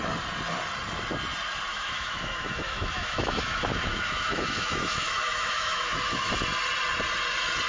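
Peckett 0-4-0 saddle tank steam locomotive moving slowly, with a steady hiss of escaping steam and irregular knocks and chuffs.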